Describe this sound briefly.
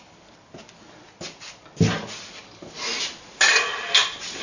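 Tools and materials being handled and set down: a few light knocks.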